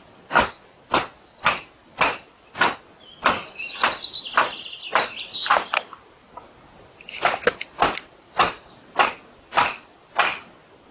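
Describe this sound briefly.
Hammer striking a nail into a wooden board by hand.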